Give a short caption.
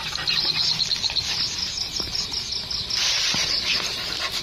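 Insects chirping in a quick, high-pitched pulsing trill over a steady background of field insects.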